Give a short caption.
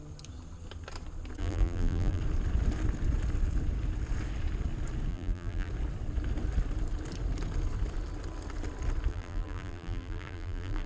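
Mountain bike rolling over a dirt trail: steady rumble of wind on the microphone and tyres on the ground, with the bike rattling and a few sharp clicks or knocks.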